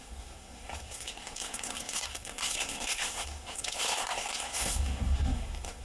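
Foil wrapper of a Match Attax trading-card pack crinkling as it is torn open by hand. The crackling starts about half a second in and is loudest near the end. A soft low bump follows as the cards are handled.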